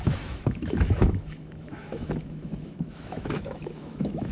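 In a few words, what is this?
kayak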